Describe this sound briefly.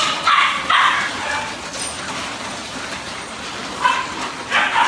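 Dogs barking in a group.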